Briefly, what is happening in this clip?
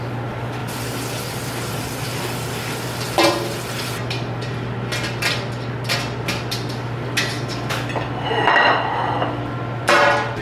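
Kitchen handling sounds: scattered knocks and clinks of dishes and utensils on a countertop.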